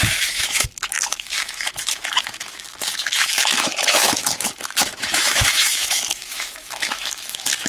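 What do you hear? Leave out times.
Foil trading-card pack wrappers being torn open and crumpled by hand, in irregular bursts of crinkling, with a few short knocks.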